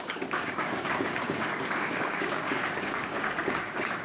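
Audience applauding, many people clapping at once, starting suddenly and holding steady.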